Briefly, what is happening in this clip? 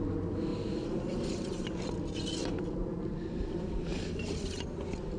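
Light scraping and a few sharp clicks as a lugworm bait pump and bare hands work through pumped-up wet sand.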